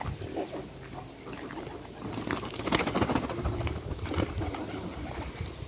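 A flock of domestic pigeons cooing as they feed on grain on the ground, with scattered short taps and rustles throughout.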